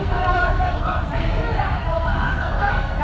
Control Yuan, Taipei - labor protests
labor protests, Sony PCM D50 + Soundman OKM II
中正區 (Zhongzheng), 台北市 (Taipei City), 中華民國, May 2012